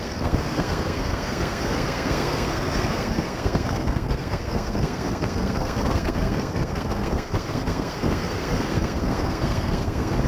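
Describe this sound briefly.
Steady wind buffeting on the microphone of a camera on a Porsche Cayman S driven at about 40–50 mph, over a low rumble of road and engine noise.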